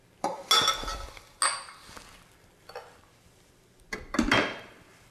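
Glass vessels being handled and set down: several clinks and knocks, some ringing briefly, the loudest about half a second in and again near the end as the glass carafe goes under the Keurig coffee maker's spout.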